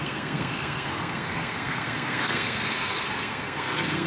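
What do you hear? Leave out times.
Steady road traffic noise with women's voices talking close by.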